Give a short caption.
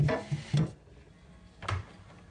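Plastic parts of an Igenix IG350R under-counter fridge being handled: a quick run of clicks, knocks and rattles as the clear salad crisper drawer is moved.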